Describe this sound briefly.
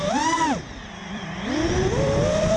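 FPV racing quadcopter's brushless motors and propellers whining, heard from the onboard camera, the pitch rising and falling continually with the throttle.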